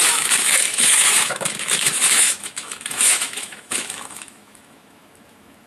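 Gift wrapping paper being torn and crumpled, with a sharp loud crackle about three seconds in. The rustling stops at about four and a half seconds and only faint room noise is left.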